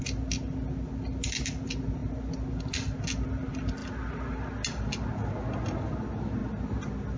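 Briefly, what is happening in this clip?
Steel BBs clicking as they are loaded one by one into a 3D-printed plastic carriage's ball-bearing track and tick against each other. Scattered sharp clicks.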